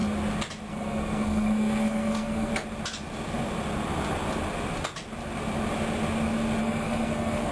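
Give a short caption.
Light-rail car running along its track: steady wheel-on-rail and running noise with a low motor hum and occasional sharp clicks.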